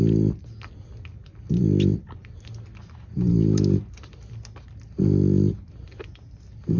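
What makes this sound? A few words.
dog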